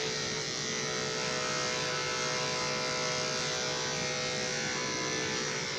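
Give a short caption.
Electric pet grooming clippers buzzing steadily as they trim the fur behind a puppy's ears.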